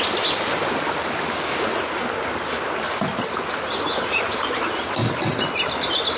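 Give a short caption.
Songbirds singing.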